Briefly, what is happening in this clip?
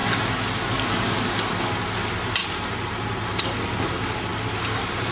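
Off-road 4x4 engines running low and steady as they crawl through a muddy creek.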